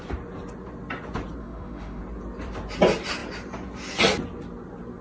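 A man stifling laughter: two short puffs of breath about a second apart, over quiet room tone.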